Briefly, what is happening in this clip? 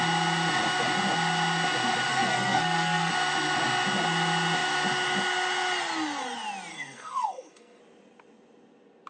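High-speed CNC router spindle (about 22,000 rpm) running with a steady whine while a 30-degree V-bit cuts copper-clad PCB.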